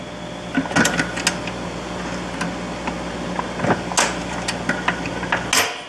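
1958 Columbia 360 portable phonograph's 4-speed VM record changer cycling at the end of play: a low steady hum under a series of light mechanical clicks as the tone arm returns to its rest. A sharp click about five and a half seconds in is the loudest, and the hum stops with it as the unit shuts off.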